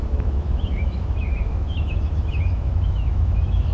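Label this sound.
bird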